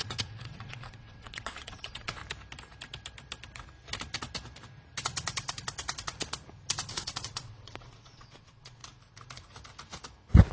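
Typing on a budget Ensoho wireless keyboard: runs of rapid key clicks, fastest and loudest about halfway through. A couple of loud thumps follow near the end.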